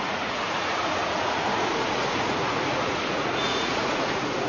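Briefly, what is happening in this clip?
LM-99AVN tram.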